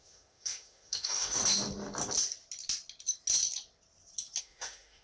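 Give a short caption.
Metal crown cap of a glass cider bottle being worked off with an opener: a run of uneven metallic clicks and scrapes.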